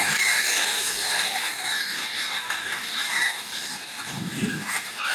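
Hand-held spice mill being twisted over the pot, grinding seasoning onto the meat with a steady rasping grind.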